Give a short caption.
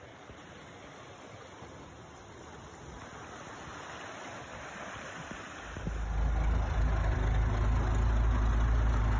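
Young chicks peeping in a brooder tote.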